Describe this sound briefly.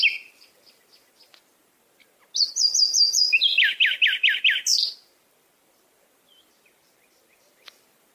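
Bird chirping.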